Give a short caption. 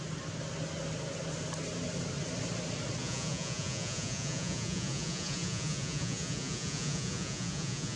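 Steady vehicle-traffic noise with a constant low hum.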